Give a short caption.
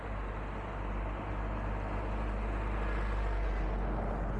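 Heavy highway traffic passing close by: a tanker lorry, a long-distance coach and trucks, with engine drone and tyre rush.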